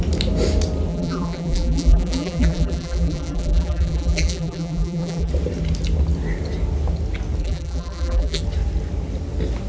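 Close-up eating sounds of people chewing rice and fish curry: soft wet chewing with scattered mouth clicks and smacks, over a steady low hum.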